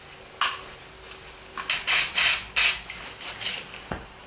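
Aerosol polish sprayed onto a cloth duster in four short, loud hisses about two seconds in, after a single click; a dull thump near the end.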